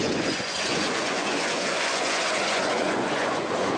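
BAe Hawk 127 jet trainer's Adour turbofan making a steady rushing jet roar as the aircraft flies a low, slow pass with its landing gear down. A faint high whine sits on top in the first second.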